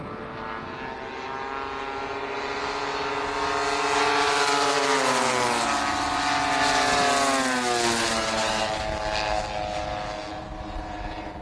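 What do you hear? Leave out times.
Propeller engines of large-scale radio-controlled WWII fighter models flying past overhead.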